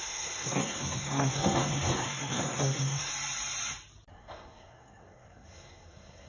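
Kitchen tap running hard onto rice cakes in a stainless steel bowl, rinsing them, with a low steady hum underneath; the water stops suddenly about four seconds in, leaving only faint room sound.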